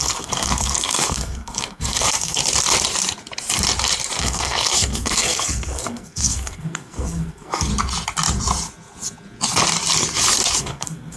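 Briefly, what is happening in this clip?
Plastic courier mailer bag crinkling and tearing as it is ripped open by hand and the box inside pulled out, in irregular bursts with short pauses.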